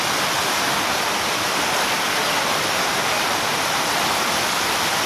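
Steady rushing of floodwater running across a flooded street after heavy rain.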